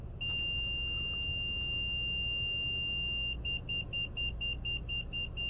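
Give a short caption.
Vehicle warning chime sounding after the ignition key is turned on.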